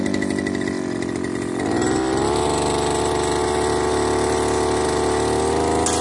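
Backpack brush cutter's small petrol engine running just after a pull start, wavering at idle, then revved up about two seconds in and held at a steady cutting speed as the head goes into thick alang-alang grass.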